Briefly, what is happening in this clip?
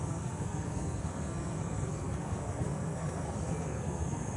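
Steady cockpit noise of a Cessna Citation Mustang twin-turbofan jet in flight on final approach: a constant low rumble of engines and airflow heard inside the cabin, with no change in pitch.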